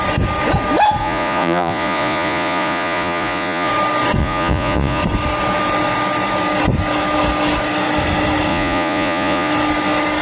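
Small handheld hair dryer blowing steadily into a wet dog's coat: a constant rush of air with a steady hum under it. A few bumps and knocks break in, the sharpest about a second in.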